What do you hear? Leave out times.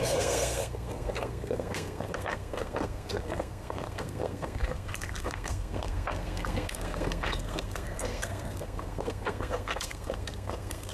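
Close-miked chewing and biting of goat satay and rice eaten by hand, with many small wet mouth clicks and smacks.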